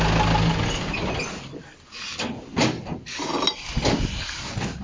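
A small truck's engine idling, then switched off about a second in. After that come scattered short clicks and knocks.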